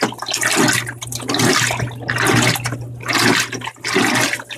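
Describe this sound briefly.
Electrolux LDD16 16 kg top-load washing machine agitating a load at medium water level.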